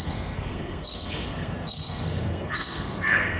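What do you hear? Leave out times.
A bird calling.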